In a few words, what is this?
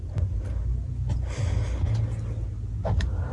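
sheet metal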